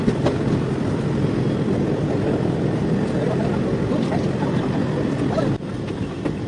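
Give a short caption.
A train running along the line, heard from the open carriage door.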